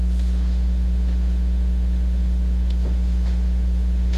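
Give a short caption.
Steady, loud electrical mains hum, with three faint knocks spread through it.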